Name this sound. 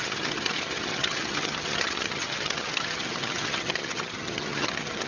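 rain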